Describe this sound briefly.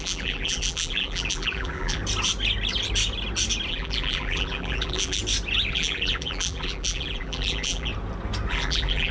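A colony of budgerigars chattering and chirping continuously, many birds calling over one another in a dense, busy mix of short chirps and squawks.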